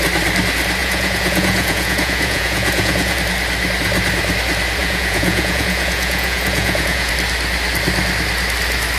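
Horizontal milling machine running, its spinning toothed cutter milling weld build-up on a steel part. A steady high whine sits over a low hum, with no breaks.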